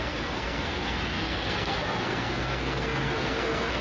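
Street noise as a large group of cyclists rides up: a steady wash of noise that grows louder, with faint voices among it.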